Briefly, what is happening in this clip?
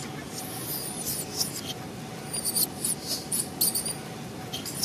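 Newborn macaque crying in short, very high-pitched squeals that come in several clusters: the distress calls of an upset infant monkey.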